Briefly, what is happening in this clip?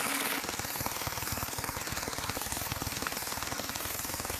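A .22 LR belt-fed machine gun firing on full auto, a continuous rapid rattle of shots.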